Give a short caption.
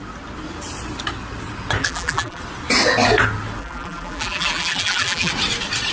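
A wire whisk beating milk in a saucepan.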